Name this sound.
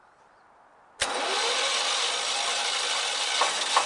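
engine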